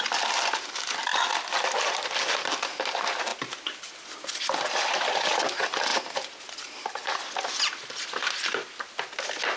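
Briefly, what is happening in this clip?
Unboxing packaging being handled: a clear plastic bag crinkling and a cardboard box and its insert rustling and tapping, in irregular bursts with sharp clicks.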